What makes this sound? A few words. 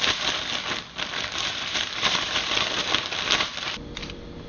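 frying fish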